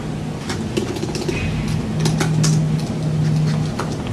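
Typing on a slim computer keyboard: irregular key clicks starting about a second in, over a low steady hum.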